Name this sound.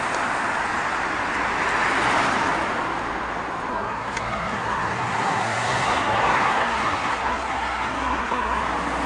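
road traffic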